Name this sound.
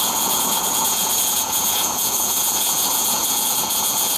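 steam locomotive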